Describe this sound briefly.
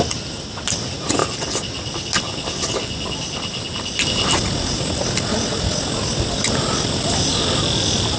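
Steady high-pitched chorus of insects, with scattered sharp clicks and smacks from close by as someone eats with their hands: fingers working rice on a banana leaf and chewing a chicken drumstick.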